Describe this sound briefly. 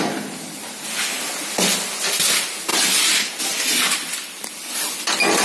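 A 1978 SamLZ passenger elevator running, heard from inside the car.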